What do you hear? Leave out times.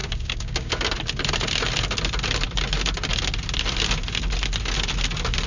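Small dry hailstones ticking rapidly and densely on a car's windshield and body, heard from inside the moving car over a steady low engine and road rumble.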